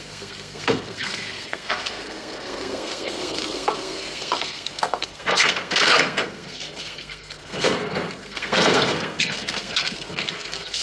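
A metal locker door being opened and things inside handled: scattered sharp clicks and clatters, with louder spells of rustling about halfway through and again a few seconds later.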